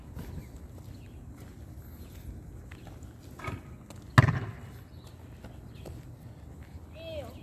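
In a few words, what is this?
basketball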